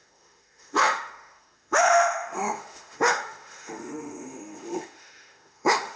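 Small dog barking four times in sharp, separate barks, with a low growl between the third and fourth. The dog is frightened of a lighter.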